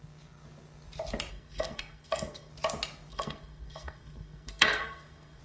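Kitchen knife chopping green and yellow squash on a wooden cutting board: a run of sharp knife strikes on the board, about two a second, then a louder knock about five seconds in.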